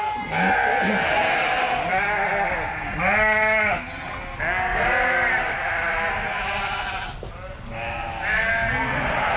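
A flock of ewes bleating, many calls overlapping one another, with one loud, longer bleat a little before halfway through.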